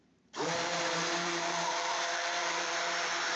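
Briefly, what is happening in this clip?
A few knocks.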